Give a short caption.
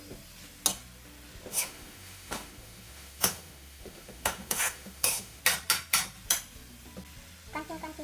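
Metal ladle scraping and clinking against a wok in irregular strokes while stir-frying shredded green papaya in soy sauce.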